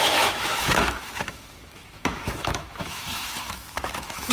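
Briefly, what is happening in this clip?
Cardboard model-kit box being opened, its lid sliding off with rustling and scraping.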